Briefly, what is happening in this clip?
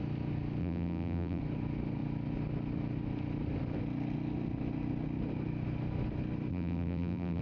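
Yamaha V Star 650 Custom's air-cooled V-twin engine running steadily at highway speed, with wind and road noise.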